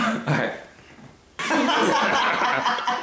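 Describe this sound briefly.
Teenage boys laughing.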